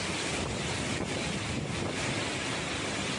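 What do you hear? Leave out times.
Typhoon wind with driving rain, a dense, steady rush with heavy wind buffeting on the microphone.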